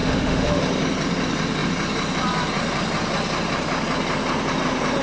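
Sinotruk Howo Max tractor head's diesel engine idling, heard from inside the cab as a steady, even hum.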